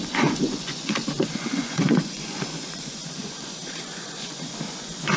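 Paperback books handled on the wooden shelf of a little free library box: a few short knocks and rustles as they are pulled and slid against each other in the first two seconds, then quieter, with a couple of faint clicks near the end.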